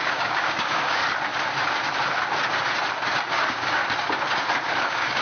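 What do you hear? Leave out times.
Hail and heavy rain hitting a corrugated metal roof: a loud, dense, steady clatter of countless small impacts on the metal sheets.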